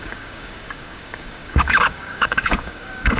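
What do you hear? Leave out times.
Scattered knocks and clicks in small groups.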